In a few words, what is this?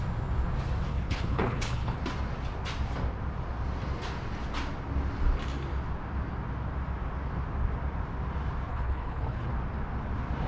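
roof rack clamp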